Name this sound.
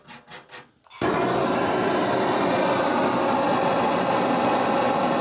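propane torch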